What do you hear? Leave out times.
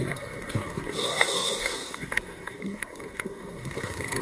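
Scuba regulator breathing underwater.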